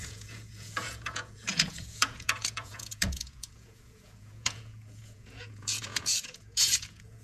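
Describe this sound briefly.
Scattered metal clicks and scrapes of a spark plug socket on a ratchet extension being worked down onto a spark plug, over a steady low hum.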